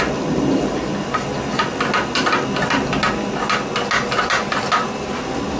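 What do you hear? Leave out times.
Cat lapping water from the tip of a bathtub faucet spout.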